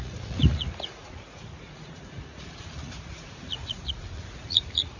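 A young chicken peeping: short, high, slightly falling peeps in twos and threes, with two louder peeps near the end. A low thump a little under a second in is the loudest moment.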